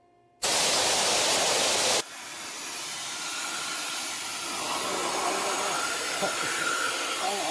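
Vacuum cleaner running with its nozzle held at a person's mouth. A loud hiss starts suddenly under a second in and cuts off after about a second and a half. A steady rushing noise follows and slowly grows louder, with wavering voice-like sounds over it near the end.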